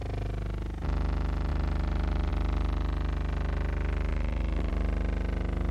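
A steady low electrical hum with a buzz of even overtones, the background hum of a silent film transfer, and no other sound. It jumps louder about a second in.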